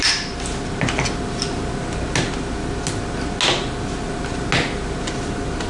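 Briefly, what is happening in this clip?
Scattered sharp plastic clicks and taps from fingers working at the edge of an HP EliteBook 8560p's screen bezel, about a dozen spread unevenly.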